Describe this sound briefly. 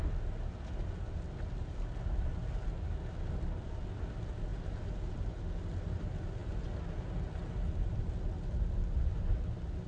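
Car driving on a wet road, heard from inside the cabin: a steady low rumble of engine and tyres with a light hiss above it.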